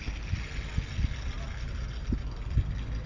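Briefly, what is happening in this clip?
Wind buffeting the microphone.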